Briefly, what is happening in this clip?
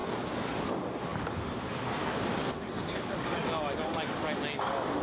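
Busy bowling-alley din: bowling balls rolling down the lanes in a continuous rumble, with a handful of sharp crashes of pins and a murmur of crowd chatter underneath.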